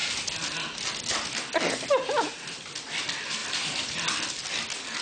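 Pugs scampering on a hardwood floor, their claws clicking, with a brief wavering whine from one of the pugs about one and a half seconds in.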